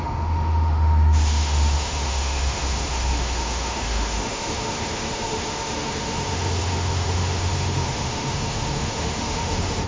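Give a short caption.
Gas stove burner heating a pot of coconut milk.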